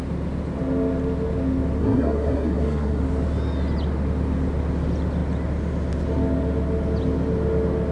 amb enregistrée au zoom H2 24/01/2010 port de marseille 10 heure
Marseille, France